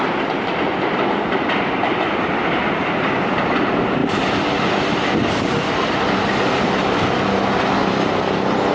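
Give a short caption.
An R142 subway train's cars rolling past close by on elevated steel track, the wheels clacking over the rail joints.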